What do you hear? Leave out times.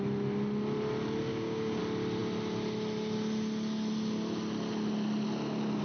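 Competition pulling tractors running at full throttle under the load of the weight sled.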